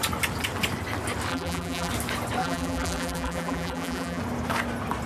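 Several dogs moving about on a patio mat, with soft scuffling and a scattered handful of light clicks.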